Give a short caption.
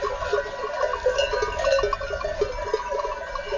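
Many livestock bells on a flock of sheep and goats ringing and clanking at once, with overlapping strikes and one steady ringing tone.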